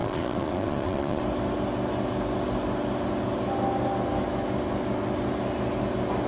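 A steady mechanical hum and hiss with several steady low tones, like a running machine or ventilation, with a faint short high tone about four seconds in.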